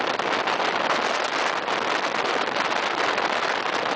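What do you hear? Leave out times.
Steady rush of air past a microphone held out of a moving train's window, mixed with the train's rolling noise on the rails at speed.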